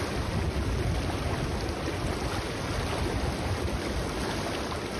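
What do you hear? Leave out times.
The fast, turbulent water of the Ganges rushing steadily.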